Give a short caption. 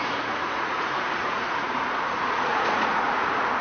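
Steady traffic noise heard from a moving vehicle: tyres on pavement and the hum of passing cars and trucks.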